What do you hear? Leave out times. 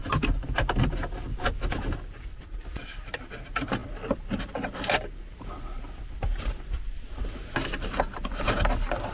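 Hands handling wiring and plastic plug connectors while feeding them into an opened car dashboard: irregular clicks, rustling and scraping.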